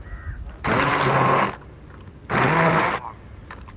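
Handheld immersion blender running in short pulses of under a second, three times, grinding roasted red capsicums to a paste in a stainless steel bowl.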